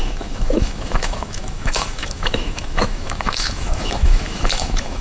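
Close-up mouth sounds of a person eating soft, warm chocolate-filled bread: a steady run of wet smacking and chewing clicks, irregular and one after another.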